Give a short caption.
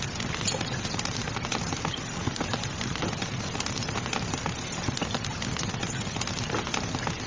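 Steady rain hiss mixed with a fireplace fire crackling, with frequent small pops and snaps.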